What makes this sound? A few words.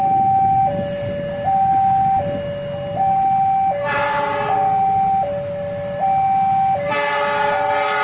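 level crossing alarm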